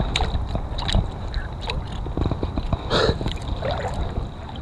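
Wind buffeting the camera microphone with a steady low rumble, under scattered light clicks and a short rustle a little after three seconds.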